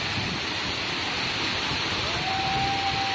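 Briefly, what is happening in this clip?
Waterfall's curtain of water falling down a rock wall and splashing below, a steady loud rushing.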